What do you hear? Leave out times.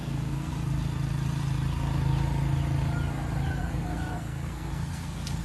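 Rural outdoor ambience: small birds chirping in quick short notes over a steady low hum, with faint chicken clucking.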